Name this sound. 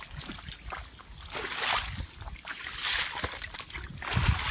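muddy water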